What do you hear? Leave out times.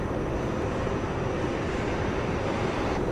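Metro train noise in an underground station.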